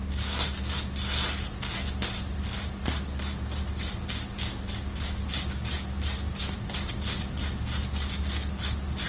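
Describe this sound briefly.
Straight razor with a replaceable Feather blade scraping through lathered stubble, a continuous run of fine crackling, scratchy strokes.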